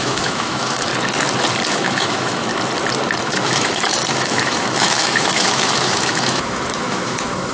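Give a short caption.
Skin-on fish fillets frying in hot oil in a pan: a steady sizzle with many small crackles and pops.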